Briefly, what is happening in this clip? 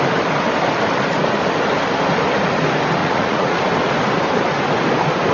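Shallow mountain river rushing over rocks and rapids: a steady, even rush of water.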